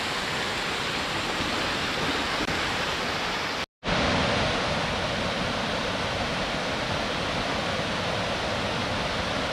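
Rain-swollen mountain stream rushing and cascading over boulders, a steady, loud rush of white water. About three and a half seconds in, the sound cuts out for an instant and then the rush resumes.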